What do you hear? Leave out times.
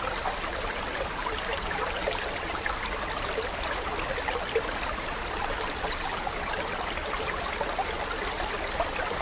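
Calm river water flowing steadily, a continuous gentle stream sound with fine trickling detail.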